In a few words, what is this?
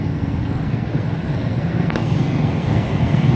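vehicle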